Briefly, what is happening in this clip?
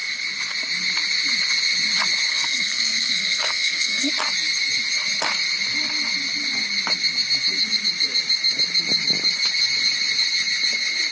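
Insects chirring in a dense, steady chorus with a fast pulse, two high pitches held throughout. A few light clicks and taps sound now and then.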